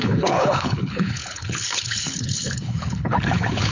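Fishing reel being worked as a hooked fish is played on a bent rod, with irregular ratcheting clicks over water sloshing against a small boat.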